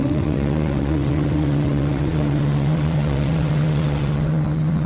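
Jet ski engine throttling up as it pulls a water skier out of the water, its pitch rising in the first moment and then holding steady at high throttle. The rush of its wake and spray runs underneath.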